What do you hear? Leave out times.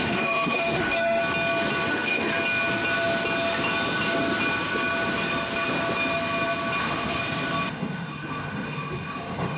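Baldwin narrow-gauge steam locomotive sounding its steam whistle.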